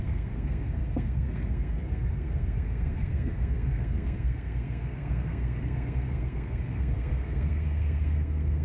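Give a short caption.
Car cabin noise while driving on a highway: a steady low rumble of engine and tyres on the road.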